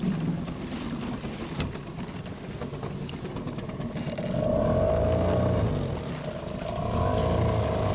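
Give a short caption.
A small boat motor running steadily.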